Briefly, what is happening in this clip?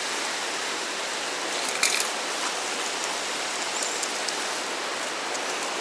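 Fast river water rushing steadily through a rocky channel.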